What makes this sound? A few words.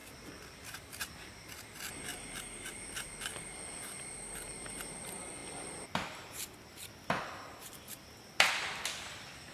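knife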